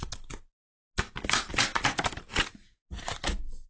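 Oracle cards being shuffled and handled, a run of sharp clicks and snaps in three short spells, as a card is drawn and laid on the table.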